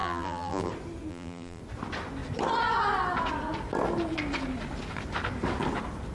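Tennis rally on a clay court: sharp racket strikes on the ball every second or so, with the players' grunts falling in pitch on their shots. The loudest shot and grunt come about two and a half seconds in.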